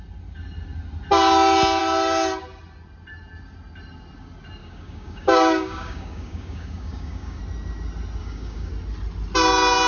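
BNSF diesel freight locomotives passing close, their engines rumbling, while the locomotive air horn sounds a long blast, a short one, then another long blast, the closing part of a grade-crossing horn signal.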